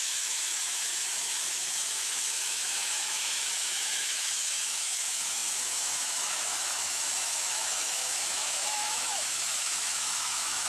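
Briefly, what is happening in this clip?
Steam locomotive 34046 Braunton, a rebuilt Bulleid West Country class Pacific, blowing off steam at its safety valve: a loud, steady hiss of escaping steam, the sign of the boiler at full working pressure.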